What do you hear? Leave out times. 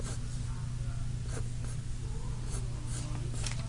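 Drawing strokes.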